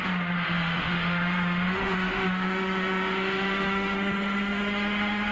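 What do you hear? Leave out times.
Mk1 VW Golf race car's four-cylinder engine heard from inside the cabin, pulling hard at high revs.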